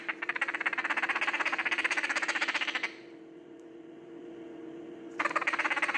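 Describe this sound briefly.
Parrot chicks, a maritaca and a turquoise-fronted amazon, making rapid, pulsing, raspy food-begging calls while being hand-fed cornmeal mash.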